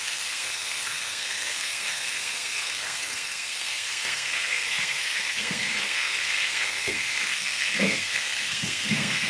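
Fish frying in hot oil in a frying pan: a steady sizzle, with a few faint soft knocks in the second half as the pieces are handled.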